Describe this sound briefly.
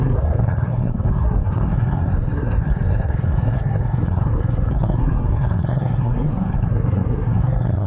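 Royal Enfield GT650's parallel-twin engine running at low revs with an even beat.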